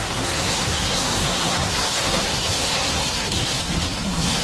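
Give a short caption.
Heavy wind-driven rain and strong easterly wind beating on an armoured storm-chase vehicle, heard from inside the cabin as a steady, loud noise.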